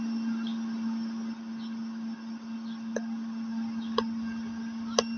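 A steady low hum, with a few sharp clicks about a second apart in the second half.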